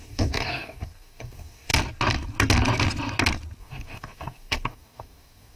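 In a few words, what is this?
kayak gear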